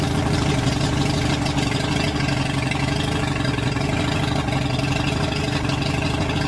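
Mercury two-stroke outboard motor, cowling off, running at a steady idle on a flushing hose with its newly fitted water-pump impeller; the engine note holds even throughout, without revving.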